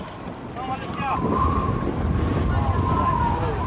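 Wind buffeting the microphone with a heavy low rumble, over distant shouting from players and spectators at a soccer match, including one long drawn-out call.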